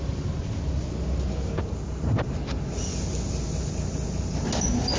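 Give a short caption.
Rumble of a city bus heard from inside the passenger cabin.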